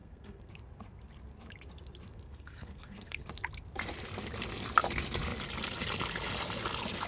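Water from an Intex sand filter tank pours steadily out of its opened drain port onto a wooden board, starting suddenly about three and a half seconds in. It is preceded by a few faint clicks of the drain cap being handled.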